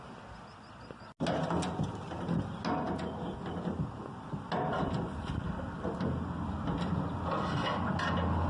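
A few sharp knocks and clunks, the loudest about one and a half, two and a half and four and a half seconds in, over a rustling handling noise, starting suddenly after a quiet opening.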